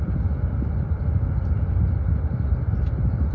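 Steady low rumble of a car heard inside its cabin, with a faint even hum underneath, as from the engine idling.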